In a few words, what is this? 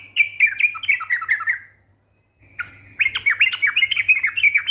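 bulbul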